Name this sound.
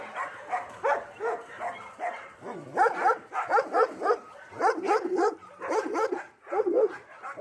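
dog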